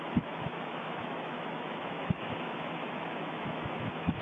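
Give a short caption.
An erupting volcano: a steady rushing noise from the eruption, with a handful of short low thumps scattered through it.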